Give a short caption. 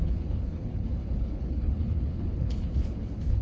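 Car engine and tyre rumble heard from inside the cabin as the car pulls away from a stop.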